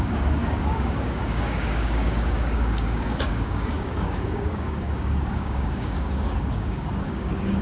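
Street ambience dominated by the low rumble of road traffic, swelling as vehicles pass during the first half, with a few faint clicks around the middle.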